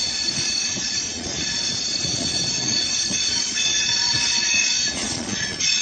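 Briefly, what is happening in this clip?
Passenger coaches of an express train running past on the track, their wheels giving a steady high squeal over a rumble, with knocks as they cross rail joints.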